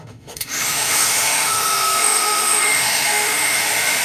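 Handheld hair dryer switched on about a second in after a few handling clicks, then running steadily: a loud rush of air with a high-pitched motor whine.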